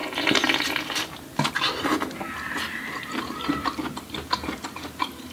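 Close-up eating sounds: wet chewing and lip-smacking on buttery corn on the cob, with irregular small clicks as fingers pick through food in a glass dish.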